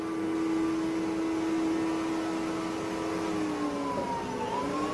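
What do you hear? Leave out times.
Bosch router in a router table running at full speed.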